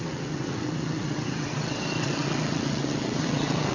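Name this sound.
road traffic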